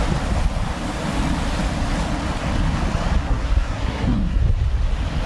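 Wind buffeting the microphone over sea waves washing against shore rocks: a loud, steady rush with a rumbling low end.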